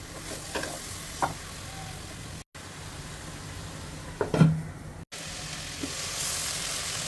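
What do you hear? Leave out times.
Spice paste and vegetable pieces sizzling in hot oil in a metal wok, with a spatula stirring and scraping against the pan.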